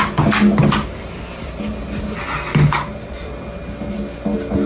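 Knocks and clacks of a wooden rolling pin working baklava dough on a marble slab. A quick cluster of knocks comes at the start, one sharper knock about three seconds in, and another near the end.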